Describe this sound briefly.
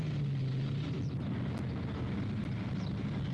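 Ferrari sports car engines running at low revs as the cars move slowly past, a steady deep exhaust note.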